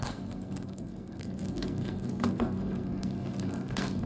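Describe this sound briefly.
Cellophane wrapping on a small perfume box crinkling and crackling as fingers handle and pick at it, in irregular bursts.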